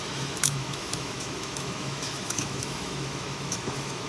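A few faint, scattered clicks and taps as fingers press a replacement charging-port flex cable into an iPhone 5's metal housing, over a low background hum.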